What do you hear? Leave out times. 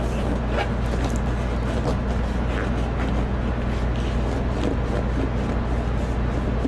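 A steady low hum with a few faint, scattered ticks and rustles of small things being handled.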